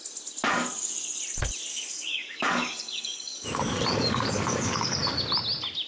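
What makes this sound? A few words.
cow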